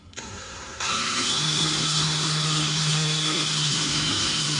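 Power drill boring into metal: it starts softly, then about a second in speeds up with a rising whine and runs steady at full speed.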